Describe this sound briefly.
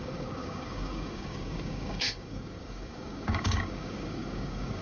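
Small metal clinks and taps of a steel wire pin and pliers against a diecast metal toy-car baseplate.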